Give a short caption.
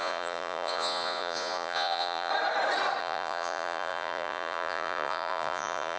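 A basketball being dribbled on a hardwood gym floor during a game, with voices around the court and the whole sound echoing in the large hall.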